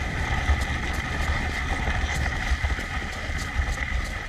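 Wind buffeting the microphone and the steady rush of fast movement along a trail behind a running sled dog, with a faint steady high hum.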